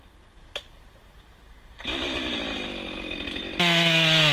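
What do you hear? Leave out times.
Top-handle chainsaw cutting through a beech stem.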